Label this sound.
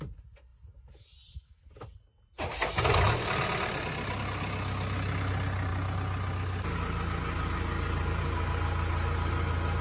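backhoe engine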